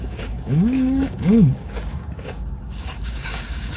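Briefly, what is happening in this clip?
Crunchy bites into crispy fried chicken.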